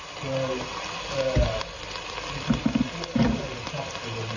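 Water poured into a hot pan of sautéing onion, garlic and carrot, hissing and sizzling as it hits the oil. A few low knocks sound in the middle.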